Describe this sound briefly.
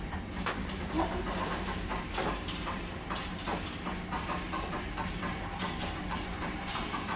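ASEA-Graham elevator car travelling in its shaft: a steady low hum from the hoist machinery with scattered light clicks and knocks.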